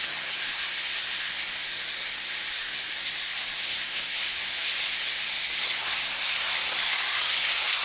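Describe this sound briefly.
Model train running on the layout track, giving a steady rolling hiss of small wheels on rail joints and its motor.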